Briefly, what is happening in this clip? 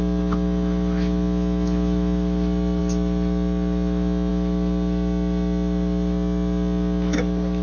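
Steady electrical mains hum, a low buzz with several overtones, with a few faint clicks and knocks scattered through it.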